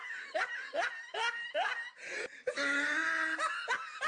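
Laughter: a quick string of short laughs, each falling in pitch, over the first two seconds, then a longer drawn-out voice sound.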